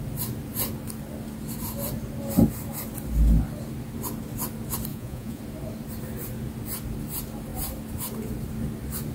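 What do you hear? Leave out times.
Graphite pencil scratching lightly on sketchbook paper in many short, faint strokes as fine details are drawn. A few soft low thumps fall in between.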